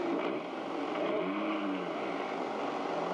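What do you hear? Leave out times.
Rally car engine revving, its pitch rising and falling several times, over a steady hiss.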